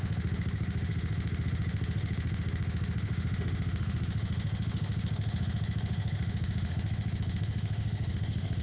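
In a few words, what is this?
motorcycle engine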